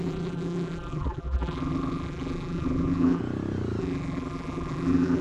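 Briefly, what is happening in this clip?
Enduro dirt bike engine running under load on a trail, its revs rising and falling continuously as the throttle is worked.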